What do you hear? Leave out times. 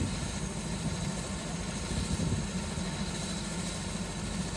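Light helicopter running on the ground with its main rotor turning.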